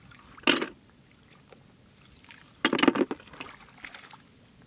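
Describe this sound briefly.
Hands splashing and sloshing in shallow water, in short bursts.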